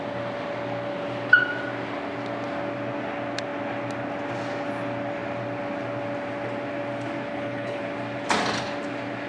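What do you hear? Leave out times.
Steady mechanical hum made of several low, level tones.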